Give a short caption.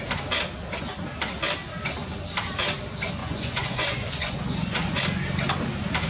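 Potter's wheel spinning while wet, clay-covered hands shape the neck of a clay jar.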